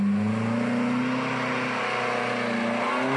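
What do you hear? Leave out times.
Small off-road 4x4's engine revving hard under load as it crawls uphill on a muddy track.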